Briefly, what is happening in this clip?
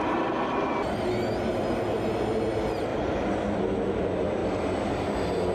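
Radio-controlled model truck running: a steady mechanical running noise.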